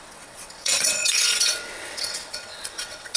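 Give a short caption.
Steel screwdrivers prying at a snap ring on a clutch spring assembly inside a 4L60E transmission clutch drum: sharp metal-on-metal clinks that ring on briefly.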